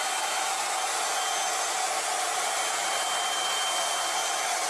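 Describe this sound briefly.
One-step hair dryer brush, a hot-air dryer and round brush in one, blowing steadily, with a faint steady whine in the airflow.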